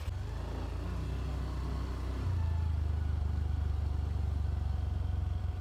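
Motorcycle engine running steadily, getting louder about two and a half seconds in.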